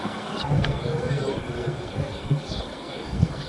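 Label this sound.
birds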